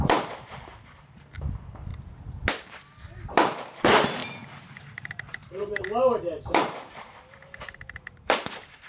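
Six single pistol shots fired at steel silhouette targets, spaced unevenly one to two seconds apart, each with a short echo. A voice murmurs briefly between the later shots.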